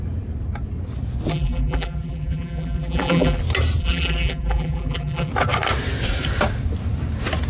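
Metal clinks and rattles of a swivel spark plug socket and extension being fed into a rear spark plug hole of a Hemi V8 to start the plug back in. A few sharp clinks come a little past the middle, over a steady low rumble.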